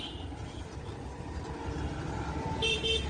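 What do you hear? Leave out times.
Street traffic heard from a moving bicycle: a steady low rumble of engines and wind on the microphone.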